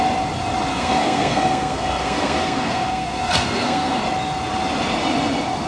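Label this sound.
freight train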